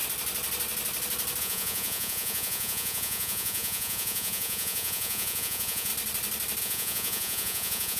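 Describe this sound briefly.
Air-over-hydraulic bottle jack pump on a 20-ton shop press chattering rapidly.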